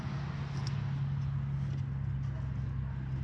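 A steady low mechanical hum, like a motor or engine running, that grows slightly louder over the few seconds, with a few faint light clicks on top.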